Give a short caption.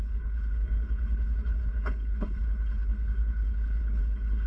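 Open side-by-side UTV driving at a steady pace: engine drone under heavy wind rumble on the microphone.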